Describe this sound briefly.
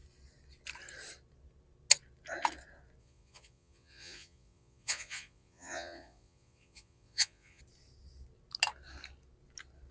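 Hands working on engine wiring: a few sharp clicks and short scraping rustles as a cable end and a small hand tool are handled.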